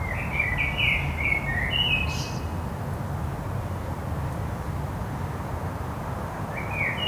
Montreuil, France - Backyard, Montreuil
The end of a quiet summer afternoon.
Sounds of birds, insects, wind and the background noises from the road.
Zoom H4n